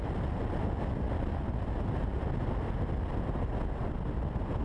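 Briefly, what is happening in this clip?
Steady wind and road noise of an open-top convertible cruising at highway speed, a constant low rush of wind on the microphone, tyres and engine with no change in pace.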